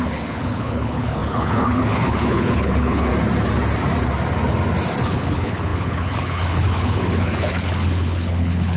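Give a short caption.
Sopes frying in butter on a flat griddle, sizzling steadily.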